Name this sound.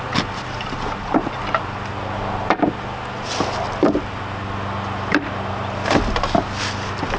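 wood slabs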